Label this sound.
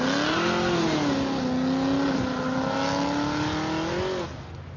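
car engine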